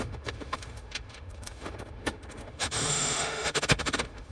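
Cordless drill running in one burst of about a second and a half, about three seconds in, fastening an inline duct fan's mounting foot to the wall. Before it come a few light clicks and knocks of handling.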